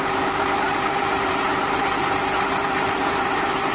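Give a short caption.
Off-road 4x4's engine running hard at steady revs while its wheels spin and churn in deep mud; the engine pitch shifts a few times.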